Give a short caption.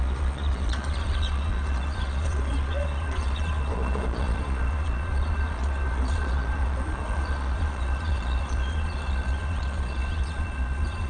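Steady low rumble around the rail line.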